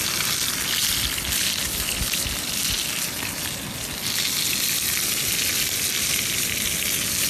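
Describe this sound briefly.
Chicken skewers sizzling over an open wood fire.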